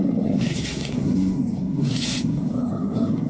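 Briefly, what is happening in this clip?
Hands pulling apart and tearing open a sanitary napkin, with scattered papery rustles and crinkles over a steady low hum.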